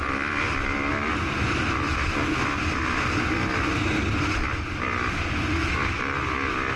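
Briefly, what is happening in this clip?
Dirt bike engine at racing speed, revving up and down as the rider accelerates and shifts around the track, with a few sharp knocks along the way.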